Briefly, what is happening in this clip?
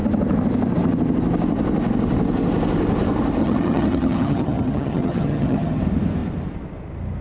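A US Army CH-47F Chinook tandem-rotor helicopter passing low overhead.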